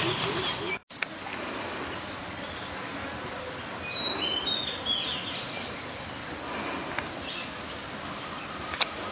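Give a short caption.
Outdoor ambience: a steady high-pitched insect drone.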